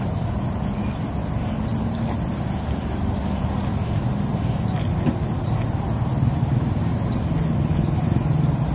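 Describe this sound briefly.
Insects trilling steadily in a continuous high-pitched chorus, over a steady low rumble.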